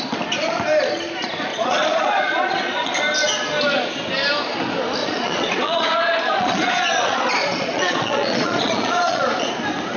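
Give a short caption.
A basketball bouncing repeatedly on a hardwood gym floor during play, with people's voices echoing in the hall.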